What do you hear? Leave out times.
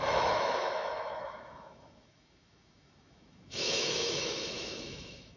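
A woman taking slow, deep belly breaths.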